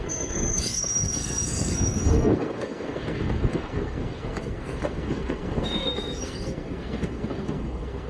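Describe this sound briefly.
Passenger coaches rolling past on jointed track with a steady low rumble, and the wheels squealing shrilly in several high-pitched bursts.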